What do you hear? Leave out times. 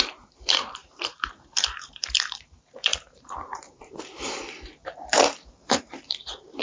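Close-miked eating: a person biting and chewing a thick-crust pizza slice, with a dense, irregular run of sharp crunches and softer chewing sounds in between.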